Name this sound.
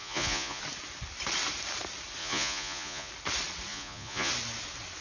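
impacts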